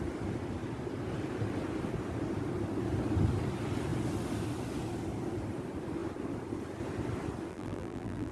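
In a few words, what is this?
ocean surf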